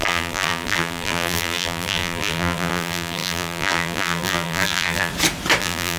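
A tarot deck being shuffled by hand: a string of sharp, irregular card clicks and snaps.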